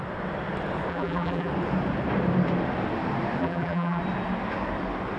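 Street traffic noise: a vehicle engine's steady low hum over road noise.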